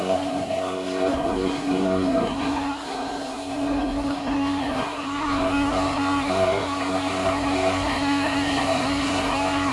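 Speedboat engine running steadily at speed, holding one even pitch, with the hiss of water rushing along the hull and wake. A lower part of the engine note drops away about two and a half seconds in.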